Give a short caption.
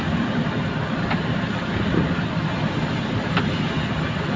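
Cabin noise of a car driving on a wet road: a steady low engine hum under tyre and road noise.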